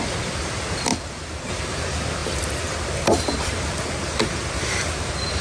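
Three sharp knocks about a second apart, the middle one the loudest, over a faint steady background hiss.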